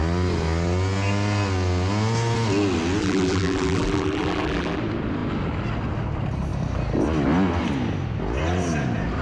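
Alta Redshift electric dirt bike's motor whining at race speed, its pitch rising and falling again and again with the throttle. A low steady hum runs beneath it.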